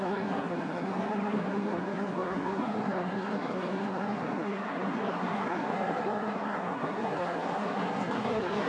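Several diesel freight locomotives rolling slowly past, their engines running steadily under the noise of wheels on rail.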